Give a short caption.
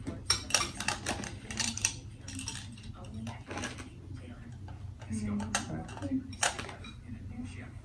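Thin metal tubes of a flat-pack shoe rack clinking and tapping against each other as they are picked up and handled.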